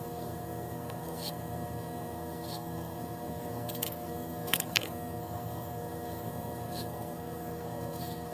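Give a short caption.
A steady hum made of several held tones, with a few light clicks.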